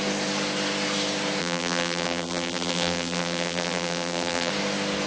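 A steady hum of several constant tones over an even hiss, unchanging throughout.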